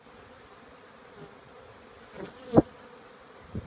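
Honey bees buzzing in flight around a yard of hives: a steady hum, with a few brief, louder buzzes as bees pass close. The loudest comes about three quarters of the way through.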